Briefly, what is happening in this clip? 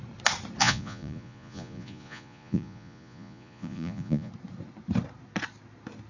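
Irregular sharp clicks and taps of hard plastic as hands handle a laptop's bottom case and its panels.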